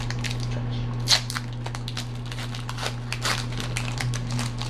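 Foil wrapper of a Pokémon Guardians Rising booster pack crinkling and tearing as it is opened: a run of sharp, irregular crackles, loudest about one and a half seconds in. A steady low hum runs underneath.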